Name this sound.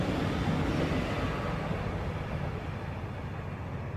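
vehicle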